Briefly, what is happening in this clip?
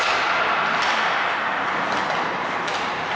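Ice hockey play on a rink: a steady wash of rink noise broken by several sharp clacks and thuds of sticks, puck and boards.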